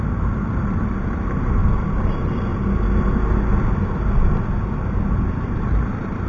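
Yamaha Mio i 125 scooter's single-cylinder four-stroke engine running steadily while riding in traffic, mixed with road noise.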